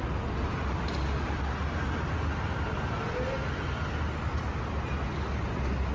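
Steady city street traffic noise with a deep, even rumble.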